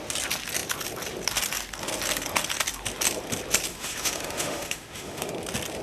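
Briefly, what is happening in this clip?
Gloved hands bending and working the steel armour wires of a steel-wire-armoured cable back and forth to break them off. The sound is faint, irregular crinkling and small clicks.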